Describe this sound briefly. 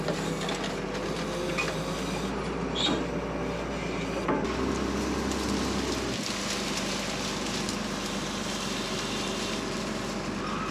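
Case 621C wheel loader's diesel engine running steadily.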